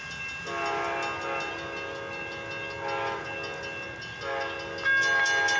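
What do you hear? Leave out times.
Amtrak P42DC locomotive horn sounding a series of short and long blasts as the train approaches a grade crossing.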